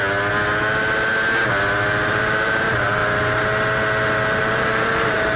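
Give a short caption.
Racing sport motorcycle engine heard from onboard, held at high revs.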